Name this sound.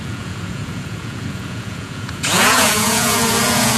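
drone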